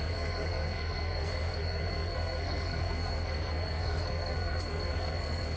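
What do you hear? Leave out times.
Union Pacific diesel locomotive standing close by with its engine running as a steady low drone, while covered hopper cars roll past on the next track.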